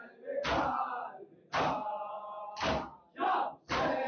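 Mourners beating their chests in unison in matam: a sharp collective slap about once a second, four in all, with a crowd of voices calling out between the beats.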